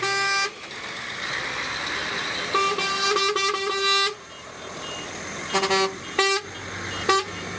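Truck horn honking as a convoy of trucks drives past: a short blast at the start, a longer broken blast about two and a half seconds in, then three quick toots near the end, over the steady noise of passing traffic.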